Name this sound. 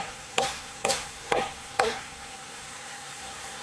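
hand tool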